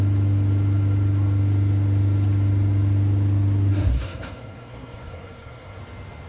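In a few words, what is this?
machine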